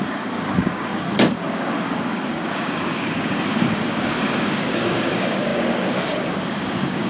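A few knocks from handling the boot, then one sharp slam about a second in: the tailgate of a Volvo V60 estate being shut. After it, a steady hiss of distant traffic and wind.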